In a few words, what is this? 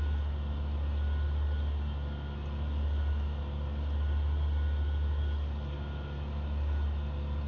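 machine hum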